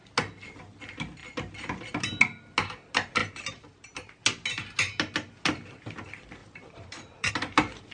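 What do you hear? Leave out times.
Phillips screwdriver turning the CPU heatsink's screws into a workstation motherboard: irregular small metallic clicks, scrapes and rattles of metal on metal, over and over.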